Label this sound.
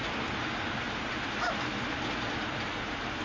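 hiss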